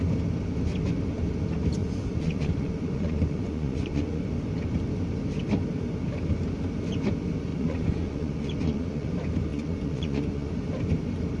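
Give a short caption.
Car engine and tyre noise heard from inside the cabin while driving on a snow-packed road: a steady low rumble with scattered faint clicks.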